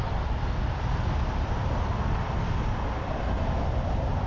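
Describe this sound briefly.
Road and traffic noise of a moving car, picked up by a camera mounted on the outside of the car: a steady low rumble with an even hiss above it.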